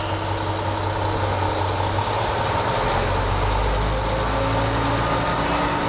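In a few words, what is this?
diesel railcar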